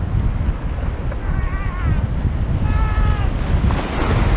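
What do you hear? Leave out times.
Wind buffeting the microphone over surf washing among the shore rocks.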